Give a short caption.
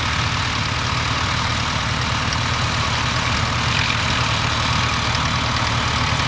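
Ferguson 35 tractor engine running steadily under load as it pulls a plough through stubble.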